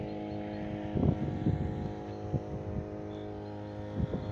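Petrol string trimmer engine running steadily, driving a boat-propeller attachment that pushes a small boat. A few short knocks come about a second in and again near the end.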